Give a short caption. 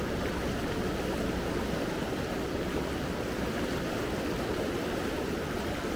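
Steady rush of the Gallatin River's fast current flowing around the wading angler.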